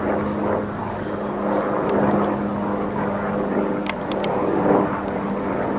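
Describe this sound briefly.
MD Helicopters MD 369E light turbine helicopter flying past.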